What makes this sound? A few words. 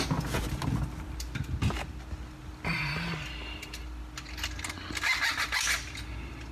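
power drill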